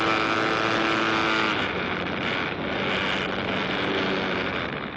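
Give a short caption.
Propeller aircraft engine running in flight.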